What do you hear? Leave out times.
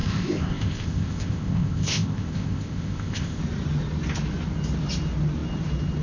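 A steady low room hum with scattered light clicks and knocks at irregular times, from an aluminium walker and a wheeled IV pole being moved along in short steps.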